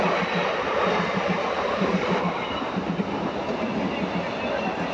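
A Mumbai suburban electric local train runs past along the platform. It makes a loud, steady rumble, and its wheels clatter in a rapid, even rhythm over the rail joints.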